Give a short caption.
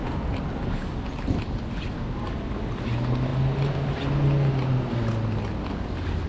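Street traffic rumble with wind on the microphone.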